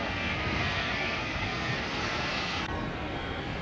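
Steady roar of a large fire at a burning train wreck, with a faint wavering high tone over it; the sound turns suddenly duller about three seconds in.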